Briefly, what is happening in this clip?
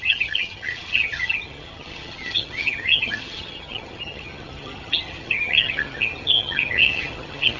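Small wild birds chirping and twittering in many short notes.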